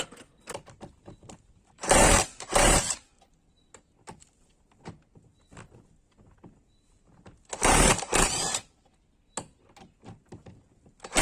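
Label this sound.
impact wrench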